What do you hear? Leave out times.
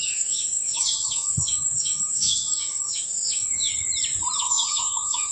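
Birds chirping over and over in short calls above a steady, high-pitched insect whine.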